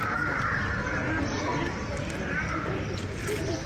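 Giant otter calling, once at the start and again about two and a half seconds in, with people talking.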